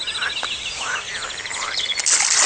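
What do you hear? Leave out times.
Small birds singing and calling: varied chirping phrases.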